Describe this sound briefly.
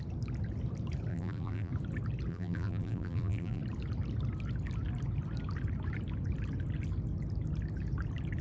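Shallow floodwater running over a low mud bank, with steady trickling and gurgling.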